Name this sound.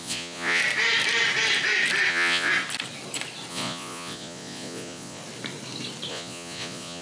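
duck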